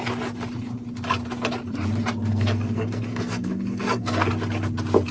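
A canvas-and-leather Hermès Herbag being handled and closed: rustling of the bag and a run of small clicks and taps from the leather strap and its hardware.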